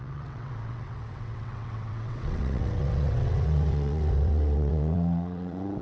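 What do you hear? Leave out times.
Volkswagen Golf 7 GTI and Golf R 2.0-litre turbocharged four-cylinder engines accelerating hard one after another, the revs climbing and breaking at each gear change.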